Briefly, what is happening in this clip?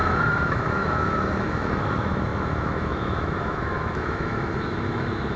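Motorcycle riding through city traffic: steady engine rumble and wind noise.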